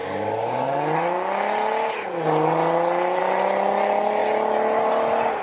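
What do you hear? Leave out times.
Audi A4 B8 3.0 TDI V6 diesel with a BBM Motorsport aftermarket exhaust accelerating hard away.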